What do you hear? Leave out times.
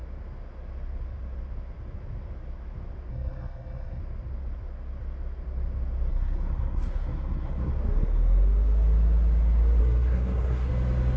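Log truck's diesel engine.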